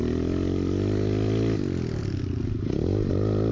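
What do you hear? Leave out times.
Kawasaki KLX110 pit bike's small four-stroke single-cylinder engine running close to the microphone while the bike is ridden, its pitch rising and falling several times as the throttle is opened and rolled off.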